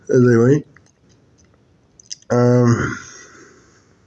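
A man's voice close to the microphone making two short murmured sounds, the second held and trailing off, with a few faint mouth clicks between them.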